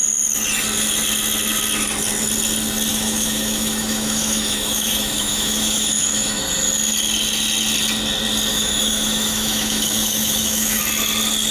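Pegas scroll saw running with a steady hum, its blade cutting continuously through a thick block of buckeye wood.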